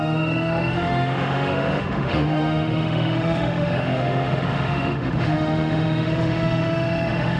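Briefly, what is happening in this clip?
Rally car engine heard from inside the cockpit, pulling hard and revving up through the gears.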